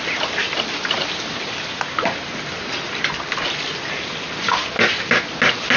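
Water poured from a clay jug splashing and dripping through a plastic colander onto washed vegetables, with small scattered clicks. Near the end comes a quick run of about five loud, sharp knocks, roughly three a second.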